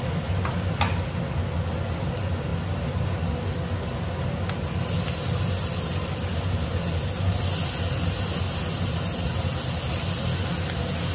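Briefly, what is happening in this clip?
Marinated beef strips sizzling in butter and sauce in a hot nonstick frying pan as they are laid in.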